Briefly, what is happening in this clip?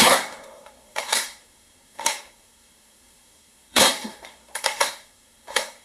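A Worker Prophecy Type R spring-powered foam-dart blaster with a brass breech insert firing single shots.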